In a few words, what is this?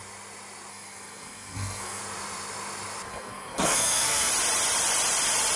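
rework station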